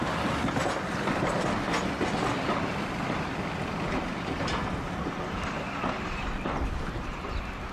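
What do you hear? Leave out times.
A train of passenger coaches running past close by: a steady rumble of wheels on the rails with a rapid clatter of clicks over the rail joints.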